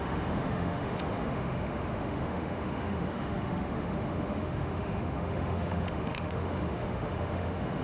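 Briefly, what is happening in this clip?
Steady low engine drone with a constant low hum.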